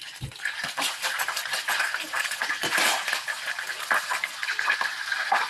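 Melted butter and oil frying in a small stainless steel saucepan, the sizzle growing louder as the fat heats up to brown. A spoon stirs through it and clinks against the pan several times, loudest near the end.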